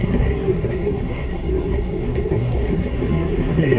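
Steady road and engine noise of a moving car, heard from inside the cabin: a continuous low rumble.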